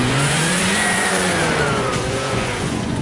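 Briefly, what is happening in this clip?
Snowmobile engine under load, revving up and easing off several times as it drives across a snow-packed stream crossing and up the bank.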